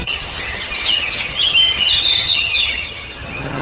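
Birds chirping: a run of short, quick rising and falling calls, which fade about three seconds in, leaving a faint low steady hum.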